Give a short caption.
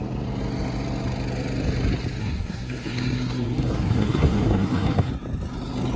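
An engine idling steadily.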